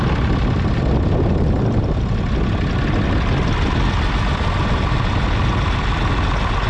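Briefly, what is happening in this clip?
1962 Massey Ferguson 35's 2.5-litre three-cylinder diesel engine running steadily under load while pulling a two-furrow mounted plough, heard close to the engine.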